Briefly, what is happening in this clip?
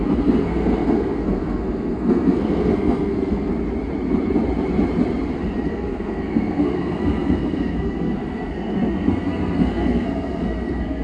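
Long Island Rail Road M7 electric train pulling into the station, its wheels rumbling on the rails under a steady electric whine.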